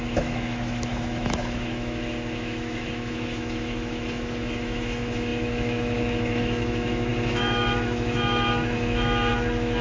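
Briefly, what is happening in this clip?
Hamilton Beach microwave oven running mid-cycle with a steady electrical hum.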